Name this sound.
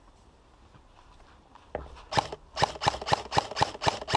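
airsoft gun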